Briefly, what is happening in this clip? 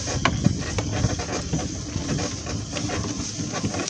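Quick, continuous panting breaths over a steady high drone of insects.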